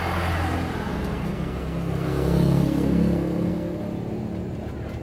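A motor vehicle's engine passing close by, growing louder to a peak about two and a half seconds in and then fading away.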